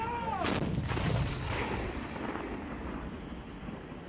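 A single cannon shot from an armoured car's turret gun, its report followed by a low rumbling echo that dies away over a second or two.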